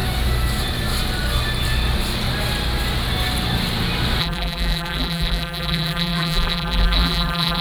Minsheng Rd., Liuqiu Township - In the street
In the street, In front of the convenience store
Pingtung County, Taiwan, 1 November 2014